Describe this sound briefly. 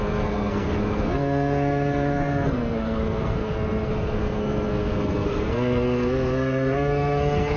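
Small two-stroke dirt bike engines revving hard and backing off over and over, their high pitch rising and falling with the throttle.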